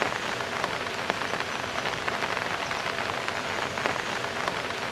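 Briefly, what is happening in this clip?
Heavy rain falling steadily, a dense patter of drops splashing on hard surfaces.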